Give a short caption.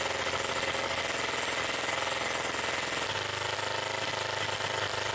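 Microcosm M12 miniature single-cylinder gas engine running steadily after tuning.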